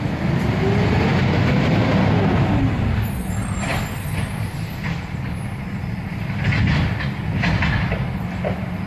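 A passing vehicle: a broad rumble swells to a peak about one and a half to two and a half seconds in and fades, with a faint tone that rises and then falls. A few short knocks follow, the loudest about six and a half seconds in.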